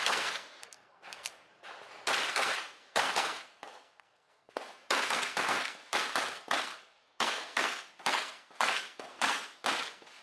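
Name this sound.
handgun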